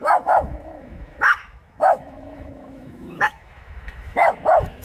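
Small dog barking at a bronze statue it takes for a stranger: about eight short, sharp yaps in irregular groups, typical of alarm barking at something the dog is wary of.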